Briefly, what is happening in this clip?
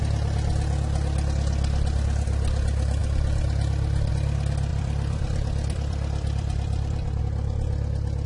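Airplane engine running while the aircraft taxis.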